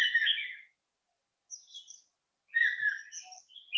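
Wild birds calling in the forest: a loud run of high chirps in the first second, then shorter chirping phrases at different pitches about two seconds in and again through the last second or so.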